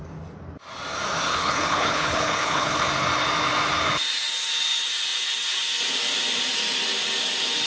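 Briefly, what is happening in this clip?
A few handling clicks.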